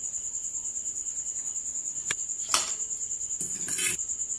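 A cricket chirping in a fast, even trill. A steel slotted spoon clinks against a steel bowl a couple of times, sharpest about two and a half seconds in, then scrapes briefly about a second later.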